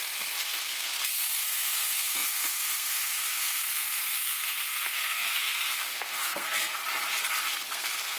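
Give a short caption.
Rice frying in oil in a stainless steel skillet, sizzling steadily as a tomato-based sauce is poured in and stirred with a wooden spoon.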